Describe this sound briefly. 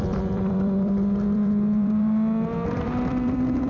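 Honda CBR600RR inline-four engine running hard on track, under a steady rush of wind noise.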